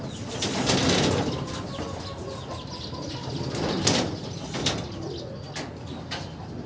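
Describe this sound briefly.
Racing pigeons flapping their wings in several short bursts as a bird is caught in the loft, with pigeons cooing.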